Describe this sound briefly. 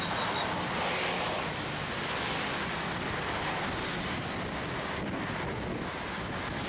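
Steady wind rush on the microphone of a moving motorcycle, under a low engine hum that slowly rises and falls in pitch, with surrounding road traffic.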